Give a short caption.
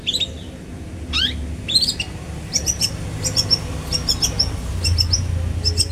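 Long-tailed shrike (cendet) calling: runs of short, sharp, high chirping notes.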